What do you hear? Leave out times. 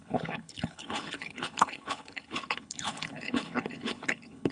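Close-miked chewing of a juicy cherry tomato, a dense run of small mouth clicks.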